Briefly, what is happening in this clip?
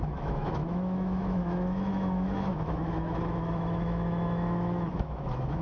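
Ford Fiesta rally car's engine at high revs, heard from inside the car, holding a steady pitch with short drops and wavers as the driver shifts and lifts for corners.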